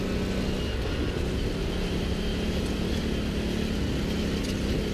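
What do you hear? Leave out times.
Off-road buggy engine running under throttle as the buggy drives over grass, its pitch steady and wavering only a little.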